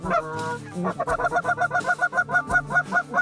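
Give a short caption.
Canada geese honking in flight.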